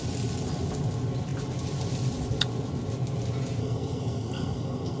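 Weber SmokeFire pellet grill running: a steady fan hum with an even airy hiss, and a few faint clicks.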